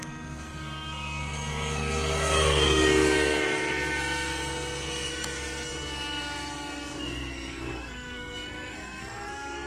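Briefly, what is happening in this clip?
Hirobo Shuttle Sceadu radio-controlled helicopter flying, its small glow engine and rotors running with a steady whine.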